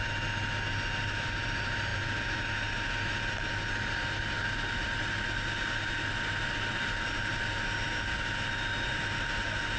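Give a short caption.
Steady drone of a C-130J's four turboprop engines and propellers, heard from inside the cargo hold with the paratroop door open, so that the rush of air past the door mixes with a steady engine hum and whine.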